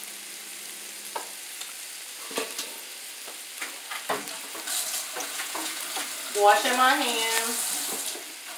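Chopped onions and chicken sizzling steadily in butter and oil in a skillet on low-to-medium heat, with a few light knocks scattered through the first half.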